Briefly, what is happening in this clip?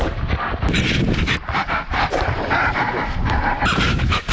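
Rapid, heavy panting of a footballer sprinting with the ball, over running footsteps and wind rumble on a body-worn camera.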